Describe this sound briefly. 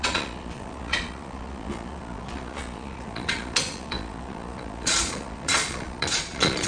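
Hand tools on the metal hardware of a garage door torsion spring assembly: scattered metal clicks, clinks and knocks as a wrench and socket work the bracket bolts, over a steady low hum.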